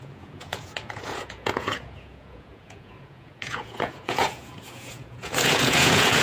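Clear plastic wrapping crinkling and rustling in the hands, with a few light clicks and taps from handling a plastic cosmetic jar. The crinkling turns loud and continuous in the last second or so.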